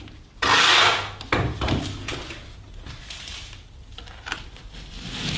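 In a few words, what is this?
plastering trowel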